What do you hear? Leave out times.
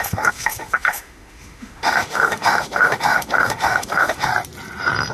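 A stone roller rasps back and forth on a grooved stone grinding slab (shil-nora) as raw peanuts are ground to a paste.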